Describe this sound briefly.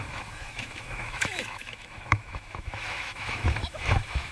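Wind rumbling on the microphone.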